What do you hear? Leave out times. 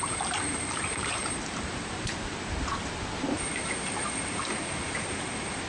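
Water sloshing, splashing and trickling as hands rub and rinse sardines in a clay pot of water, with small irregular splashes and knocks. A thin high whine comes and goes behind it.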